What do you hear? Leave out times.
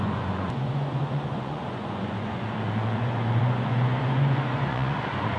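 2018 Subaru WRX's turbocharged flat-four running through a Greddy GPP RS cat-back exhaust as the car accelerates away. The exhaust note steps down and builds again several times through gear changes.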